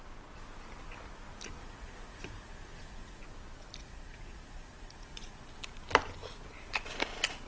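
A person chewing food, with scattered small clicks and a denser run of sharper clicks and knocks over the last few seconds, the loudest about six seconds in.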